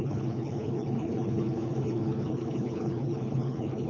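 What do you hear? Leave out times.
Steady drone of an Aermacchi MB-339's Rolls-Royce Viper turbojet heard from inside the cockpit: a constant hum with several steady tones and no change in pitch.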